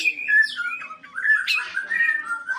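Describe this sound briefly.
White-rumped shama singing loudly.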